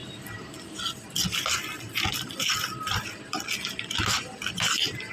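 Steel spoon stirring fried makhana (fox nuts) into yogurt in a stainless steel bowl, with irregular scrapes and clinks of the spoon against the bowl. It starts quiet, and the clinks come from about a second in, the loudest near the end.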